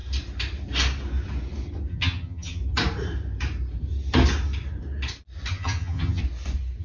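Irregular light clicks and knocks of a metal-frame shelf unit being handled and pressed together during assembly, with one louder knock about four and a half seconds in, over a low steady hum.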